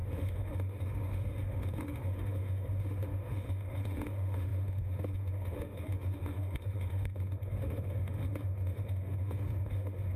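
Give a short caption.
Loud, steady low rumble of wind and road vibration picked up by a seat-post-mounted GoPro Hero 2 while the bicycle rolls along the road.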